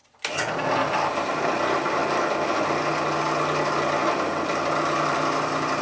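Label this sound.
drill press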